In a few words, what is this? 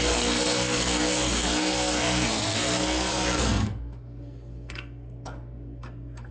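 power tool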